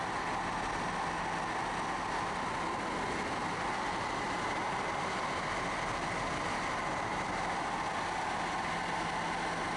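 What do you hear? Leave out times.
Helicopter in flight heard from inside the cabin: the steady, loud drone of the turbine engine and rotors.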